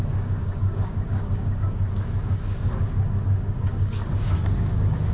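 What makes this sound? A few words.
boat engine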